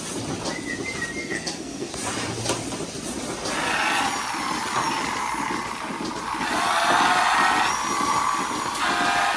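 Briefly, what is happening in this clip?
Milking parlour machinery running with a steady rumble.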